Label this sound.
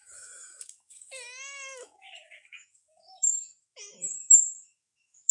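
cat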